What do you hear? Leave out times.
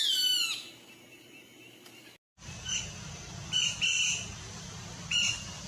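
Bird calls.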